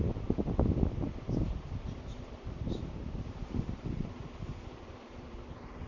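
Handling noise from a phone camera being moved and jostled: irregular low rumbling and bumps, loudest in the first two seconds and easing off, with a few small clicks over a faint steady room hum.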